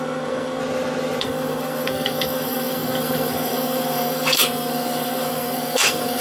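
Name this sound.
hammer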